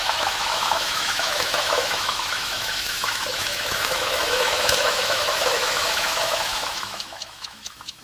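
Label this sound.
sizzling oil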